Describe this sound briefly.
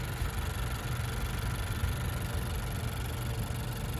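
Honda Civic Turbo's 1.5-litre turbocharged four-cylinder (L15B7) engine idling steadily with the bonnet open.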